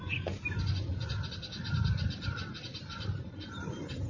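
Outdoor ambience: a low rumble of wind on the microphone, and from about a second in a rapid, high-pitched pulsing trill from a small animal, about eight pulses a second, lasting about two seconds.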